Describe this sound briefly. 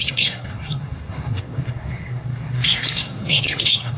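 Birds chirping and squawking in repeated quick bursts, over a steady low hum.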